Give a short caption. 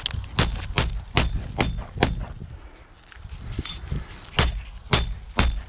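Magnetic roofing hatchet driving roofing nails into asphalt shingles.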